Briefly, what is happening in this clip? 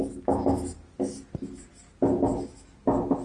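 Whiteboard marker squeaking across the board in a series of short strokes as a word is written.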